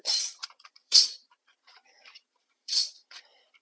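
Thin metal side plates of a folding Altoids-tin wood stove being taken apart by hand: three short, light metal scrapes, about a second or two apart.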